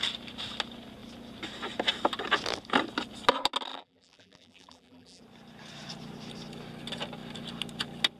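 Hands handling plastic dashboard trim and a tissue in a car's lower dash compartment: rustling with a quick run of clicks and light knocks, going briefly quiet about halfway through, then fainter clicks over a low hum.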